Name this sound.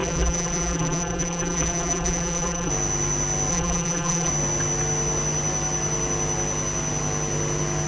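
electrical hum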